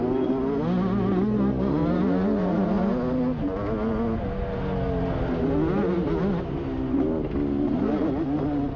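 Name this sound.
dirt bike engine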